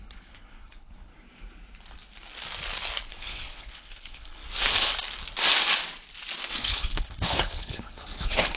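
Crunching and rustling noise in several uneven swells, starting about two seconds in and loudest near the middle.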